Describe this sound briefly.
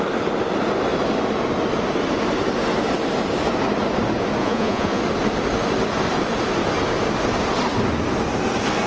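R32 subway train pulling into an underground station.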